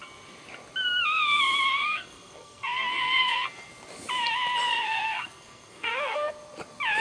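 Newborn dachshund puppy crying in a run of five high, wavering squeals of about a second each, the fourth short and quavering, as its mother licks it just after birth.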